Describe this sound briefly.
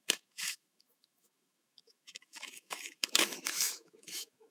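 Small plastic packet of bouncy-ball crystals crinkling as it is tipped and shaken, the crystals trickling into a plastic ball mold.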